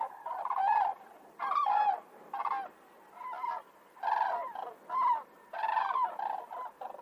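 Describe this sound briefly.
Sandhill cranes calling: a long run of short, loud calls, several birds overlapping.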